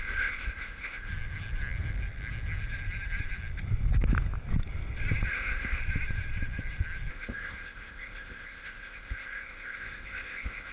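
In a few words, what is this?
fishing reel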